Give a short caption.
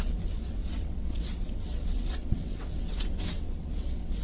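Hands kneading soft dough in a floured glass bowl: repeated brushing, rubbing and pressing strokes at an uneven pace.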